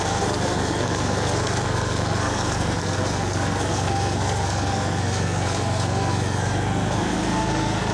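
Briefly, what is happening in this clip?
Motorcycle engine running steadily at low speed, with the wash and splash of the tyres wading through flood water.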